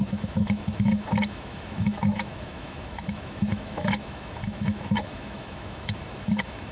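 Newborn monkey suckling at its mother's nipple: short, irregular wet sucking and gulping clicks with soft low thumps, coming in quick little runs.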